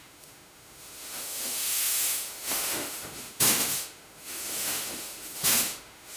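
Sequin fabric being lifted and swung out over the floor: a swishing, hissing rustle of the sequins that builds from about a second in and swells several times, with two sharp snaps of the fabric about three and a half and five and a half seconds in.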